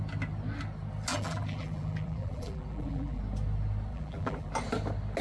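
Sharp metallic clinks of a steel wrench working against a walking tractor's single-cylinder engine, a few scattered and a quick cluster near the end, over a steady low hum.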